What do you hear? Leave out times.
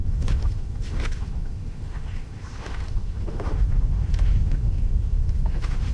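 Water splashing and sloshing as a man wades in rubber boots through lake shallows and lets a carp go, with irregular sharp splashes throughout. A heavy low rumble of wind on the microphone runs underneath.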